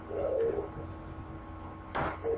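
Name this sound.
floor tile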